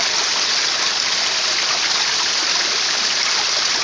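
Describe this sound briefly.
Small stream of water running down over rocks in little cascades: a steady rushing splash that does not change.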